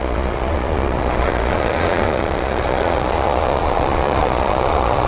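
Sea surf washing onto a sandy beach: a rushing noise that swells over a few seconds and then eases, over a steady low hum.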